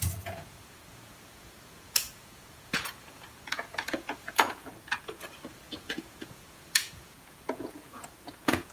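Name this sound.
kitchen items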